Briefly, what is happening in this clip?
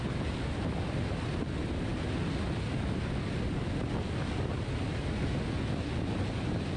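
A car driving at highway speed: steady wind noise buffeting the microphone over a low tyre and road rumble, unbroken throughout.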